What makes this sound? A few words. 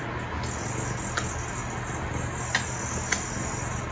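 room tone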